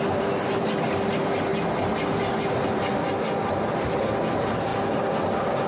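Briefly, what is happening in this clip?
HY-2700 automatic film-wrapping packing machine running: a steady hum under a fast, even mechanical clatter.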